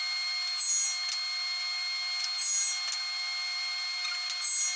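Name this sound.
table saw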